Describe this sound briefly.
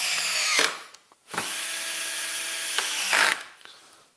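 Power drill-driver driving two screws into wood, one after the other.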